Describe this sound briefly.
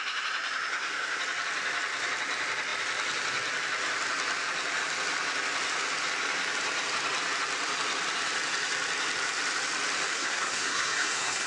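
Model train rolling past on the track: a model of Chesapeake & Ohio 4-8-4 steam locomotive No. 614 and its freight cars make a steady whirring, rattling rolling noise.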